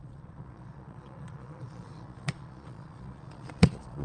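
An American football punted: one sharp, loud smack of the foot striking the ball near the end, with a fainter click about a second before it.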